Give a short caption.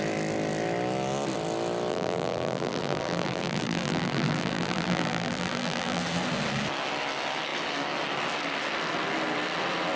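Several 150 cc racing kart engines running hard, their pitch rising and falling as they accelerate and lift through the corners.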